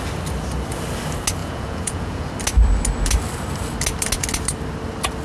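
A string of about a dozen sharp, irregular clicks, starting about one and a half seconds in and stopping shortly before the end, over a low steady background hum.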